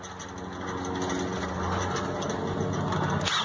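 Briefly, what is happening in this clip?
Cordless drill with a socket driving 5/16 flange nuts onto the carriage bolts that fasten chain-link fence to a corner post.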